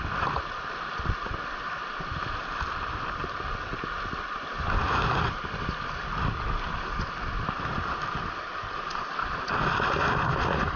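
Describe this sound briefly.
River water running over shallow riffles, with wind gusting against the microphone in rumbling surges. The sound changes abruptly several times.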